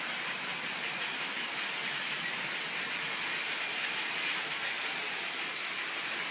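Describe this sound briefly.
Lego model trains running on the layout's track, their small electric motors and wheels making a steady whir.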